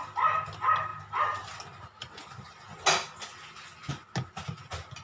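A dog barks about four short times in the first second and a half. Then a wire whisk clanks against a stainless steel mixing bowl as cake batter is whisked by hand, with one sharp loud hit about three seconds in and a run of knocks near the end.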